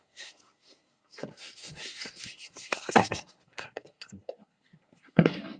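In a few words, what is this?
handling noise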